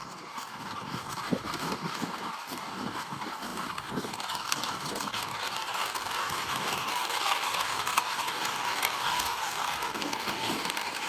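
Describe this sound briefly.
Plastic toy crane truck pushed by hand along a rough concrete wall top: its plastic wheels rolling and scraping with a steady gritty rattle, in several long pushes with short pauses between them.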